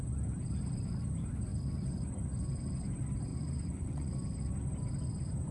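Outdoor ambience among vegetation: a steady high-pitched hum with a short high call repeating about once a second, over a constant low rumble, and one sharp click near the end.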